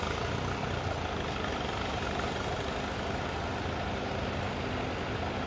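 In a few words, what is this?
tractor engine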